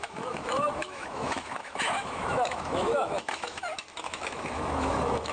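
Roller hockey in play: inline skate wheels rolling and scraping on the rink surface, with a few sharp knocks of sticks and puck and players' voices calling out.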